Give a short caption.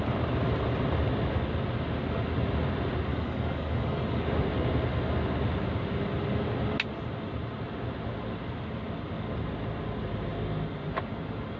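Steady low drone of a vehicle's engine and tyre noise heard from inside the cab while driving at speed.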